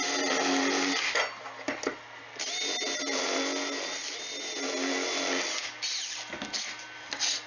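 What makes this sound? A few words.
cordless drill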